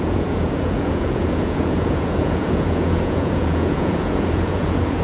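Wind buffeting the microphone outdoors: a steady, dense rumble with no clear pitch, and a few faint light ticks scattered through it.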